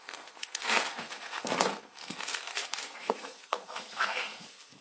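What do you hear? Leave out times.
A clear plastic bag crinkling as foam helmet liner pads are handled and taken out of it, in dense irregular rustles.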